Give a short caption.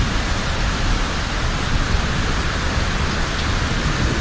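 Steady rain with low rolls of thunder under it.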